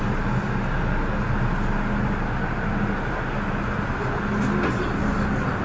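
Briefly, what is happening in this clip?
MTR M-train electric multiple unit pulling away from a station, its motors and wheels making a steady running noise as it picks up speed.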